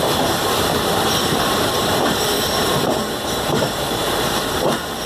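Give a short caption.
Passenger train rolling along at low speed, heard from an open coach door: a steady rushing running noise with the steel wheels clattering irregularly over rail joints and points.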